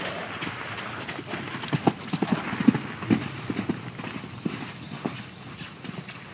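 Hoofbeats of a Thoroughbred stallion cantering loose on dirt arena footing: a run of thuds, thickest and loudest between about one and a half and three and a half seconds in, fading later as he moves away.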